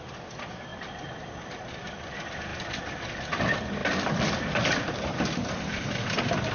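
Narrow-gauge steam locomotive running slowly towards and past, growing louder, then clanking and knocking repeatedly from its wheels and rods over the rail joints and pointwork from about three and a half seconds in.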